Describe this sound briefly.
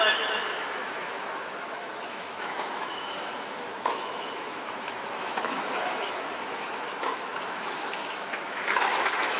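Tennis ball bounces and racket strikes over a steady murmur of voices.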